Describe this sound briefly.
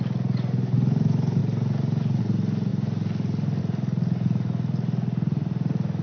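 Motorcycle engine running steadily while being ridden, heard from on the bike as a continuous low drone.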